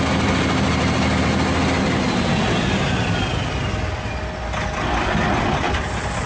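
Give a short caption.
Detroit Diesel Series 60 inline-six diesel of a 1998 Volvo dump truck running at raised revs as the dump bed's hydraulic hoist is worked; the revs fall away, climb again and hold.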